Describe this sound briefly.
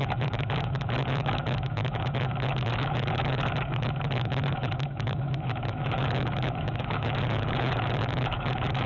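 Wind buffeting a bike-mounted camera's microphone during a mountain bike ride, mixed with frequent rattles and knocks from the bike over a rough trail.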